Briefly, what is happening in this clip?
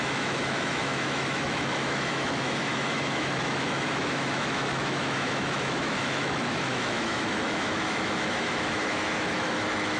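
Electric motor and propeller of an E-flite Apprentice RC trainer plane, heard from its onboard camera.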